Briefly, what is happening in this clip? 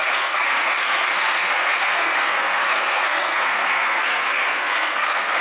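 A group of people applauding.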